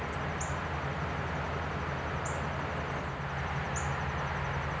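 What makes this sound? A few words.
ambience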